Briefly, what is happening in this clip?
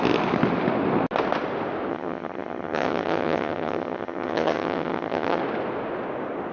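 Fireworks going off all around: a dense, continuous crackle of many bangs and pops.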